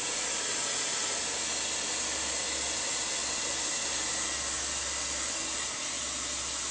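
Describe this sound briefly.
Handheld hair dryer blowing steadily as it dries a husky puppy's wet coat.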